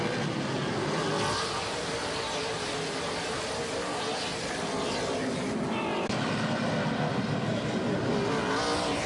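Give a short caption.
A pack of super late model stock cars racing past, several V8 engines running hard at once, their pitch rising and falling as the cars come by and pull away.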